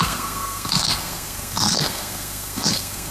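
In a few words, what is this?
chewing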